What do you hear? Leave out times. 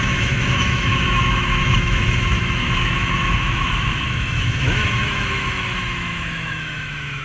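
Motorcycle engine running at road speed under a steady rush of wind noise.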